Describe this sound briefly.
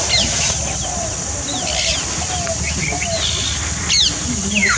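Wetland field ambience: many short, high bird chirps scattered through, over a steady high insect-like hiss.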